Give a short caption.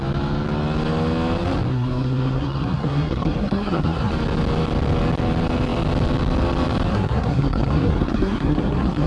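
TVS Apache RTR 200 4V single-cylinder engine accelerating hard under full run-up.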